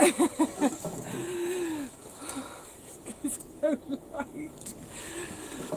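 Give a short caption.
A woman's voice without clear words, in short pieces with gaps: a quick run of laugh-like bursts and a drawn-out call.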